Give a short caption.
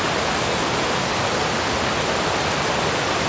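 River waterfall and cascades rushing steadily in white water over rock ledges.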